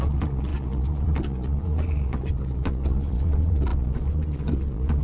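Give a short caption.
Truck's diesel engine running at low speed as the truck creeps across the yard, heard from inside the cab as a steady low rumble, with irregular sharp clicks and crackles throughout.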